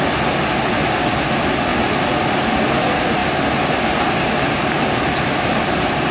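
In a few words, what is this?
fireworks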